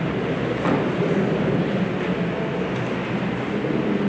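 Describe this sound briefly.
Steady room hum, like a fan or ventilation running.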